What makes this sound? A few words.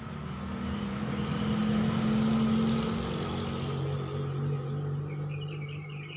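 junglefowl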